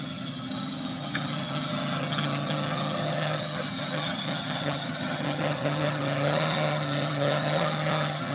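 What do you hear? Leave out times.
Side-by-side UTV's engine running hard at high revs as it pushes through deep mud.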